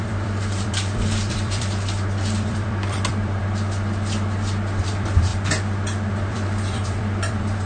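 A steady low hum, with a few faint light taps and clicks from fondant cake decorations being handled and set in place; one tap stands out a little about five and a half seconds in.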